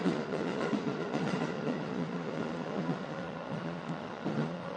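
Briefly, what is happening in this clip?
Keisei Main Line electric train heard from the front of the car: the wheels clack over rail joints and points while the traction motors' faint whine rises slowly in pitch as the train picks up speed.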